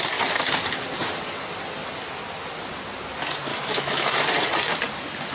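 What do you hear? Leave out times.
Downhill mountain bike rattling down a rocky dirt trail, its tyres crunching over loose stones and gravel.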